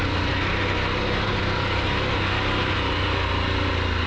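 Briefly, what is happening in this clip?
Harley-Davidson Pan America's Revolution Max 1250 V-twin running at an even throttle while riding off-road, its engine note holding steady under a constant rush of wind and road noise.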